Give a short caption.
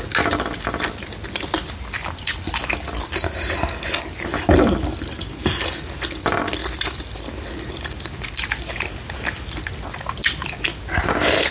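Close-up eating sounds of a bowl of bakso with noodles: a metal spoon clinking against the bowl, noodles and broth slurped and chewed, with sharp clicks scattered throughout.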